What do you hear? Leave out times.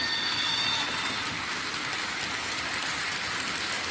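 Märklin H0 model train running along the track with a steady rolling and motor noise.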